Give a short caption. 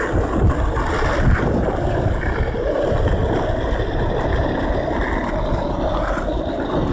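Skateboard wheels rolling over asphalt: a steady rumble.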